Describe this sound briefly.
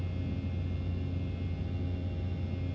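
Steady cabin noise inside an Embraer E190 airliner, whose twin GE CF34-10E turbofans and the airflow give a loud, unchanging low drone with a few faint steady higher tones.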